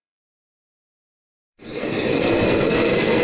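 Silence for about two seconds, then the Jakadofsky Pro 5000 model turbine of a large-scale Bell 412 RC helicopter fades in, running steadily with a high whine.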